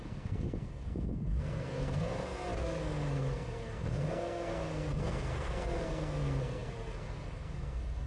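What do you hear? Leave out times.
Exhaust note of a 2002 Ford Thunderbird's Jaguar-derived 3.9-litre DOHC V8 through its dual exhaust, heard at the tailpipes. The engine is idling and is blipped about a dozen times, each rev rising and falling back to idle.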